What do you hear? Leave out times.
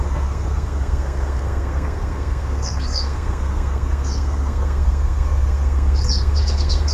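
Japanese wagtail calling.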